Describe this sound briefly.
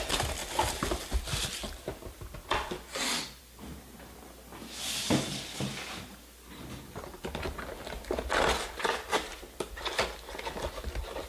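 Panini Prizm Draft football hobby boxes being opened by hand, with cardboard tearing and rustling and card-pack wrappers crinkling, in irregular bursts with sharp taps and knocks.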